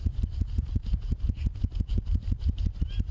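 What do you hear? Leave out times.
An engine running steadily.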